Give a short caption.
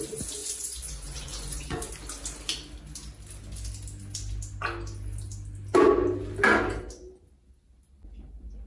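Water running from a kitchen tap into the sink, splashing unevenly.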